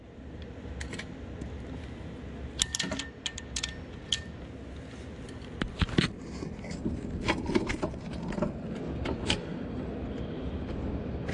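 Irregular metallic clicks and clinks of a socket wrench and extension being fitted onto and worked on cylinder head bolts, over a low steady rumble.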